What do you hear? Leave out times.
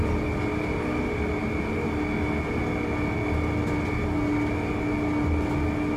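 Inside the cab of a KATO MR-350R rough-terrain crane driving at road speed: the diesel engine and drivetrain drone steadily under a constant thin high whine, with road noise and a few brief low thumps.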